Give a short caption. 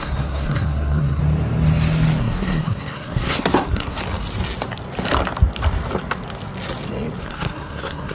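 Clear plastic wrap crinkling and crackling as it is peeled off and handled around product boxes.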